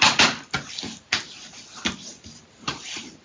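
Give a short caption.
Hands patting and slapping aftershave onto a freshly shaved face and neck.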